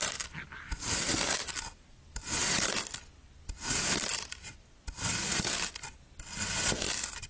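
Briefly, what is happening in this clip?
A ceramic knife slicing through packed kinetic sand.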